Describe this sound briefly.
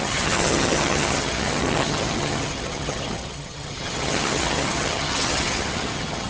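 Sea waves washing, a rushing noise of water that swells and eases several times.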